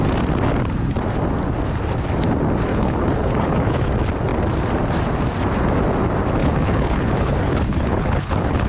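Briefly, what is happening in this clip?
Downhill mountain bike ridden fast over a rocky dirt trail, heard from a helmet-mounted microphone: steady wind buffeting with constant rattles and knocks from tyres and bike.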